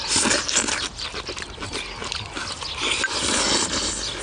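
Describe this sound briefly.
Close-miked eating sounds: chewing and slurping braised kimchi.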